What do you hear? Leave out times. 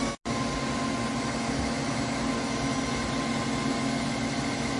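Heavy Hankook CNC lathe turning a forged-steel spindle with a carbide insert under flood coolant: a steady machine drone with several steady whine tones.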